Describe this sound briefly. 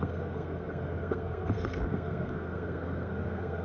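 A small boat's engine running steadily with water rushing past the hull.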